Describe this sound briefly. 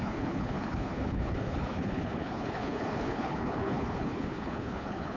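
Suzuki GSX1300R Hayabusa's inline-four engine running steadily through a WR'S aftermarket exhaust.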